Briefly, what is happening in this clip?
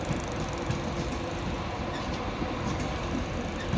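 Locomotive-hauled InterCity Mk4 passenger coaches rolling past on the rails: a steady rumble of wheels on track.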